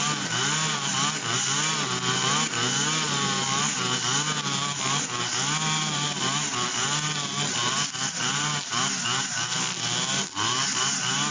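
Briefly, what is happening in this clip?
Stihl FS 120 brush cutter's two-stroke engine running under load while cutting grass, its pitch wavering up and down continuously as the head swings through the growth.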